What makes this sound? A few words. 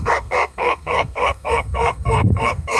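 bird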